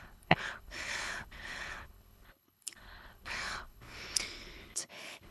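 A person's heavy breathing: a quick string of gasps and sighs, some close to whispers, with a few sharp clicks between them.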